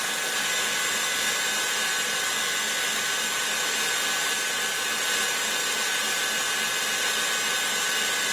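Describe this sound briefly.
KitchenAid Heavy Duty stand mixer running steadily, its wire whisk beating egg whites into meringue in a stainless steel bowl. It makes an even whir with a steady motor whine and holds the same speed throughout.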